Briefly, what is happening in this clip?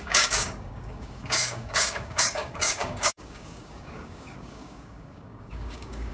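A ratchet wrench clicking as it works the clamp bolt of a manual sheet-metal brake, mixed with metallic clanks and knocks from the brake's clamping bar and the galvanized steel sheet. The clicks come in quick runs through the first two-thirds.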